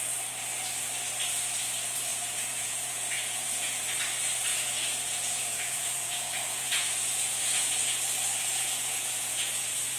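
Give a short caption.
Shower water running in a steady hiss, with faint scratchy scrubbing of a toothbrush over it.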